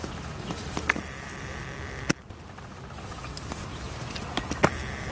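Steady low outdoor background with a few scattered sharp clicks, the sharpest about two seconds in.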